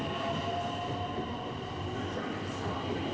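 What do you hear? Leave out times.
JR West electric train pulling out of the platform and gathering speed. Its motors whine in slowly rising tones over a steady rumble and clatter of wheels on the track.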